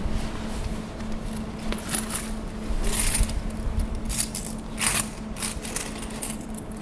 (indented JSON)
{
  "title": "San Abbondio, Kirche im Innenraum",
  "date": "2010-12-25 12:50:00",
  "description": "San Abbondio, Aussicht auf Lago Maggiore, Tessinerdorf, Kirche, schönster Kirchplatz über dem See",
  "latitude": "46.11",
  "longitude": "8.77",
  "altitude": "319",
  "timezone": "Europe/Zurich"
}